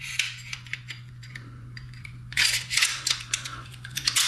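Daniel Defense H9 9mm pistol being reassembled: the slide scrapes along the frame rails, with light scuffs and small clicks, then a run of sharp metallic clicks near the end as it seats. A faint steady hum underneath.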